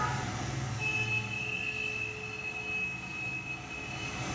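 Darjeeling Himalayan Railway steam train's wheels squealing on a tight curve: a single high steady squeal starts about a second in and lasts about three seconds, over the low rumble of the moving train.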